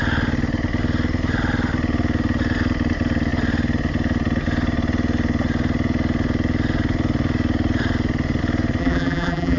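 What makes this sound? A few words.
dirt bike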